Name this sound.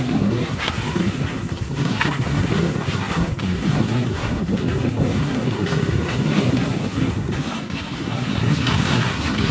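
skiing wind noise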